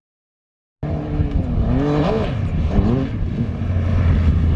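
Motorcycle engine running under a steady drone, with two quick revs that rise and fall in pitch. Near the start, all sound drops out for under a second.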